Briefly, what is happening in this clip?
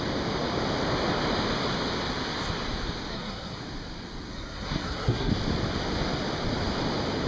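Wind buffeting the microphone over surf breaking on the beach.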